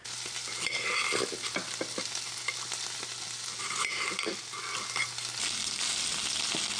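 Food sizzling as it fries, with a few sharp clicks of a knife against a ceramic plate while red bell pepper is sliced. Just before five and a half seconds in, the sizzle grows louder and fuller as cubes of tofu fry in a pan.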